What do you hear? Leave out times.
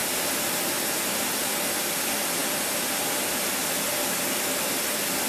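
CNC machining centre semi-roughing tough-pitch copper with a 3 mm carbide end mill turning at 5,300 rpm: a steady hiss with a faint hum underneath.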